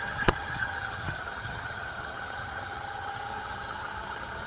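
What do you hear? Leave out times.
CRG rental kart's 270 cc four-stroke engine running at speed, its pitch rising and falling with the throttle through the corners, under a steady hiss.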